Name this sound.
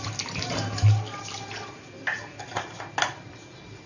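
pouring water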